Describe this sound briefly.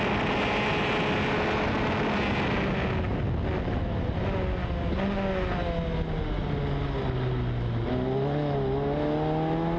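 Onboard sound of a Formula Speed 2.0 race car's engine at high revs.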